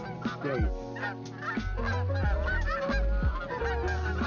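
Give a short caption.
A flock of Canada geese honking continuously, many overlapping calls, as they fly in over decoys.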